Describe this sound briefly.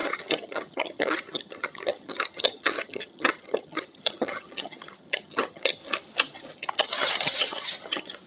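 Close-miked biting and chewing of a crisp breaded fried chicken strip: a steady run of sharp crunches and wet mouth clicks.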